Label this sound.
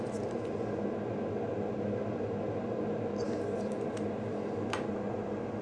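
fan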